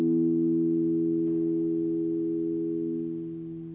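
Pipe organ holding a soft chord of a few pure, steady tones that grows gradually fainter and dies away near the end.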